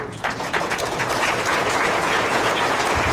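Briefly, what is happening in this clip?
Audience applauding.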